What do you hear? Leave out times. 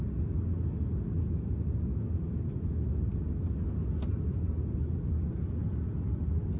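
Jet airliner cabin noise in flight: the steady low rumble of engines and airflow heard from inside the cabin at a window seat.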